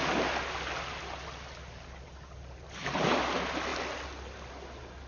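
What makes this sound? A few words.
sea waves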